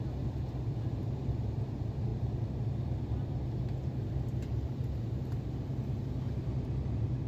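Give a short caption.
Embraer 170 airliner cabin in flight: a steady, loud low drone of the engines and airflow, unchanging throughout.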